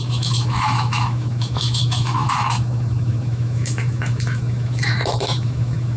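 A cat crunching dry kibble, in faint crisp spurts with a pause in the middle, the sharpest crunches near the end, over a low steady hum.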